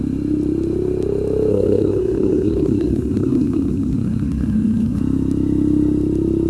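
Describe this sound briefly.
A car driving, with a steady low engine and road rumble. The engine pitch slowly climbs, drops back.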